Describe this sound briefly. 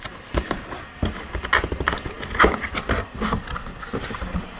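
Handling noise from a cardboard helmet box and its packaging: scattered light rustles and taps.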